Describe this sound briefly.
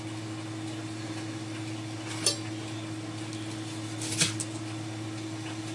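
Scattered clinks and knocks of kitchen utensils and dishes on a counter and wooden cutting board while food is being prepared by hand.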